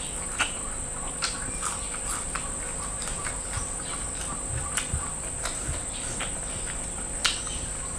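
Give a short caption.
Close-up chewing: soft, irregular mouth clicks and smacks of someone eating fried fish and rice by hand, over a steady high-pitched whine.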